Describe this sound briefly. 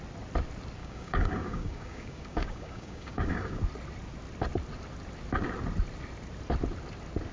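Kayak paddle strokes.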